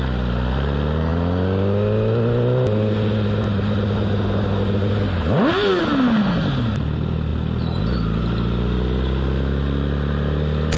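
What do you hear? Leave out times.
Sport-bike engine heard from the rider's seat, its note dipping and climbing.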